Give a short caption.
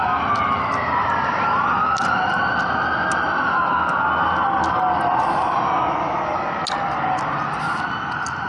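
Ambulance siren wailing, slow rising and falling sweeps that overlap one another.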